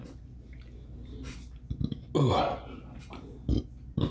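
A man's short burp just past halfway, between quiet stretches of eating noise, followed by a few small mouth clicks.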